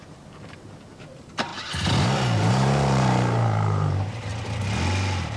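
Motorcycle engine started: a sharp click about one and a half seconds in, then the engine catches and is revved up and down before settling to a steady run.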